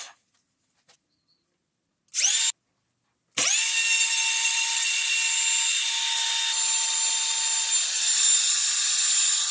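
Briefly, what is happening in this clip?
Cordless compact router cutting into a hardwood cutting board, running in three stretches of a steady high whine, each of the first two starting with a quick rising spin-up. Short quiet gaps between the runs hold a few light knocks.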